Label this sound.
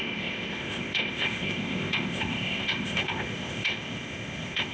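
metal parts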